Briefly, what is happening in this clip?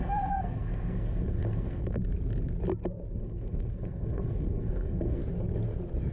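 Cyclocross bike riding over rough off-road ground: a heavy, steady rumble of wind and motion on the microphone, with frequent short rattles and knocks from the bike.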